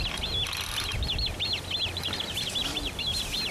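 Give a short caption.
A small bird singing a fast, unbroken run of high, swooping chirps.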